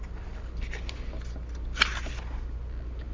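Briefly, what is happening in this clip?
Pages of an album photo book being turned by hand: a few soft paper swishes.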